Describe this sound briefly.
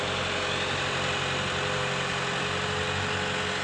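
Engine of a Combilift carrier running steadily as it moves with a large steel bridge member. It grows louder as it comes close, with a faint steady whine above the engine note.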